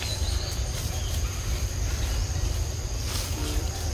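Forest ambience: a steady high insect drone over a constant low rumble.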